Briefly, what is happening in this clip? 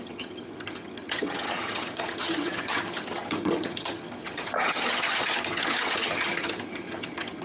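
Thin plastic zip-top bags rustling and crinkling in several bursts as a salted mullet roe sac is slipped into one, with water poured into the bag between the bursts.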